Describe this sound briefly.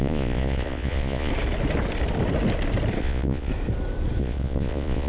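Wind buffeting the microphone of a camera riding along on a mountain bike, a steady deep rumble, with frequent small clicks and rattles from the bike over rough ground.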